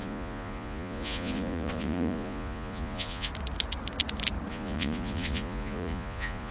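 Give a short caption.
Close-up of a Eurasian red squirrel gnawing a nut held in its paws.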